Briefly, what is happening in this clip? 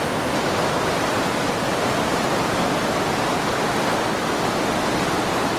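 Steady, loud rush of a muddy, rain-swollen river pouring over boulders and a waterfall.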